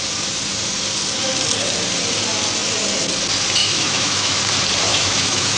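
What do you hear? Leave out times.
Steady hiss with a faint low hum and a few soft clicks, the background noise of a worn videotape copy; it grows slowly louder.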